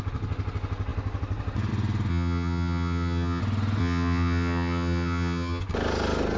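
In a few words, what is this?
ATV engine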